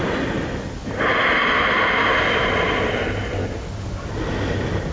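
A woman's long, audible exhale, breathed out slowly as she lowers her back under control; it starts about a second in and fades away over two to three seconds.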